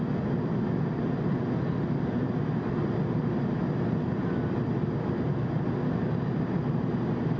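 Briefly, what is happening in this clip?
Steady cabin noise of a jet airliner in flight, heard from inside the cabin: engine and airflow noise blended into a constant low drone that does not change.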